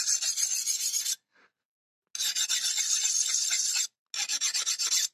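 A hand file scraped across a freshly quenched knife blade made from plough-disc steel, in three rasping strokes of one to two seconds each, the last one near the end. It is a file test of the hardened blade, which the maker finds very hard.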